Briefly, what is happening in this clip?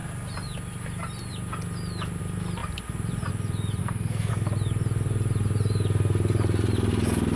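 An engine passing by.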